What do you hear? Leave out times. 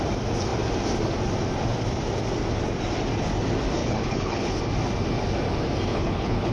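Moscow metro train in motion: a loud, steady rumble that holds unchanged throughout.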